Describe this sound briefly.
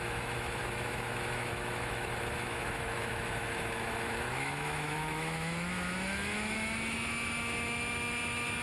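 Radio-controlled model airplane's motor and propeller running steadily, with wind rushing over the microphone.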